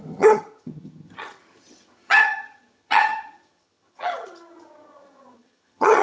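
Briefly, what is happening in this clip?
Doberman barking in alarm at a stuffed toy dog.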